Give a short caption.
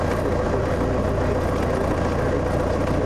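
Piper PA-28-161's four-cylinder Lycoming engine running steadily, heard from inside the cockpit during the landing roll.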